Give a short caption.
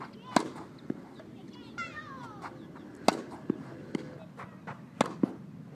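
Tennis balls being hit with a racket and bouncing on the court.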